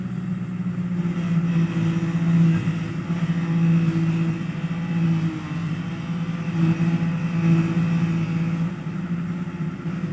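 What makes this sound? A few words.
excavator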